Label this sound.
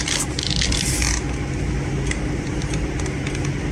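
webbing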